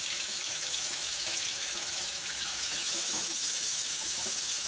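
Kitchen tap running in a steady stream into a stainless steel sink, the water splashing over hands and eggs being rinsed under it.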